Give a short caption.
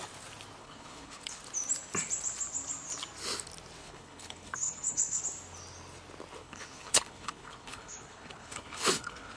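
Close-miked chewing of raw beef liver wrapped in fresh lettuce, with wet mouth sounds and a few sharp crunches.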